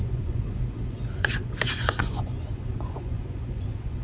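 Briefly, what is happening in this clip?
A wooden spoon scooping thick yogurt from a plastic cup into a glass.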